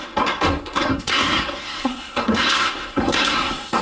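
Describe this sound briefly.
A pneumatic staple gun fired over and over into a pine tongue-and-groove panel.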